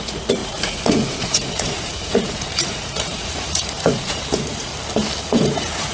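Spoon stirring lentil dhal in a metal pot, knocking against the pot about a dozen times at irregular intervals of roughly half a second, over a faint sizzle.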